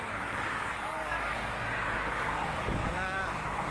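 Steady road noise, with wind on the microphone and passing vehicles and bicycles, as a pack of cyclists goes by. Faint voices are heard about a second in and again near three seconds in.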